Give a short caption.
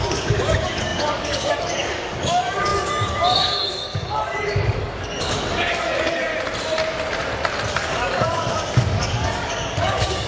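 Sound of an indoor basketball game in a large echoing hall: a basketball bouncing on the hardwood court, with players' and spectators' shouts and calls throughout.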